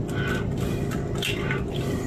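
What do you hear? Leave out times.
Eggs being cracked into a bowl of ground meat and onion.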